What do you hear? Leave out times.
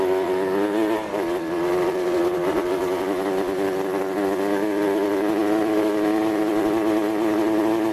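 Motorcycle engine running under load at a steady cruising speed.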